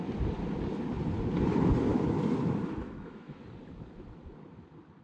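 Mediterranean surf breaking and washing over a beach of rounded stones, swelling to its loudest about one and a half seconds in, then fading away to silence near the end.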